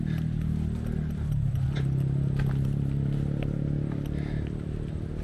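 An engine, unseen, hums steadily at a low pitch and slowly fades, with scattered scrapes and clicks of footsteps on a dirt path.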